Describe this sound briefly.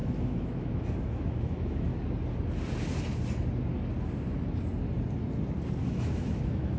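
Steady low rumble of outdoor city and river ambience.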